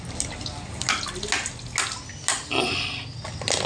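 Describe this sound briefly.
Carp being handled and cleaned over a basin of water.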